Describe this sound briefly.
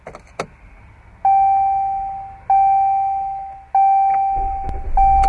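A couple of clicks.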